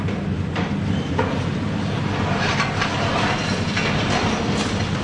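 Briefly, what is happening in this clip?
A high-reach demolition excavator's diesel engine runs steadily under load while its crusher jaws break concrete, with debris crumbling and clattering down.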